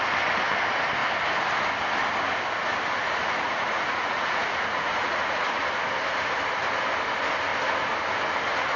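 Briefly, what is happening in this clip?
Heavy downpour on the corrugated sheet-metal roof of a field's bench shelter: a steady, dense hiss of rain with no let-up.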